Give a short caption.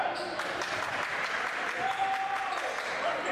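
A basketball bouncing and being dribbled on a hardwood gym floor, many short knocks through the whole stretch, with shouts and chatter from players, benches and spectators echoing in the large gymnasium.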